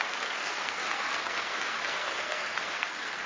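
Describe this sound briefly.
An audience applauding after a live guitar piece. The clapping holds steady.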